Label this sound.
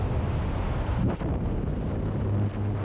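wind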